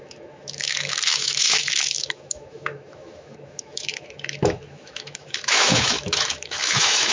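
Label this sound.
snack wrapper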